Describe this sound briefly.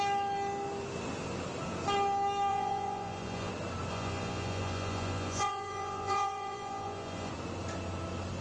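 Diesel train engines running with a steady low drone.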